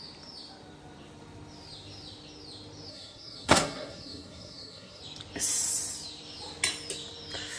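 Small birds chirping in runs of short falling calls. A single sharp metallic knock comes about halfway through, and a brief scrape and a few light clicks of a steel spatula on a steel plate follow near the end.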